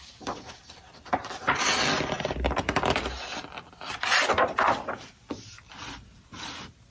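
A large paper page of a big book being handled and turned: a long rustle and scrape of paper, then a sharp slap about four and a half seconds in as the page comes down.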